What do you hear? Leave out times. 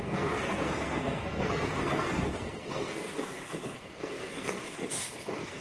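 An LNER Azuma passenger train passing at speed.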